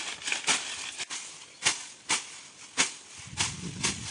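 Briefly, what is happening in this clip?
A bolo machete cutting and slashing through dry banana leaves and grass, with leaves rustling.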